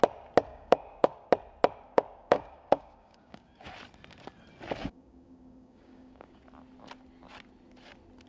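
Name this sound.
chopping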